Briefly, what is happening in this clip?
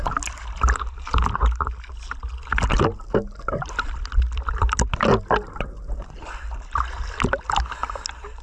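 Water moving around an underwater camera: gurgling and sloshing over a steady low rumble, broken by many irregular clicks and knocks.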